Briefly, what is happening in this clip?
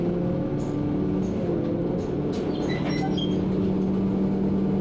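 Mercedes-Benz Citaro CNG city bus engine heard from inside the cabin, running at a steady low pitch.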